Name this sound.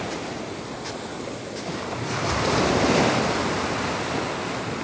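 ocean waves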